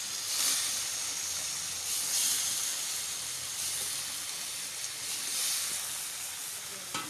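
Tomato-onion masala sizzling and hissing steadily in a cooking pot, with raw potato slices just added on top.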